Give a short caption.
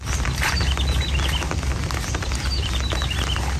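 Rural field ambience with birds chirping here and there over a steady background hiss.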